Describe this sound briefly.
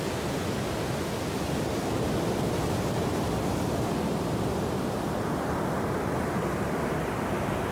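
Ocean surf washing onto a sandy beach: a steady rushing hiss of breaking waves.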